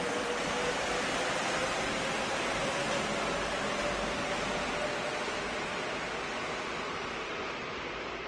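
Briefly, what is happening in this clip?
Rubber-tyred Mexico City Metro NM-73 train pulling out of an underground station.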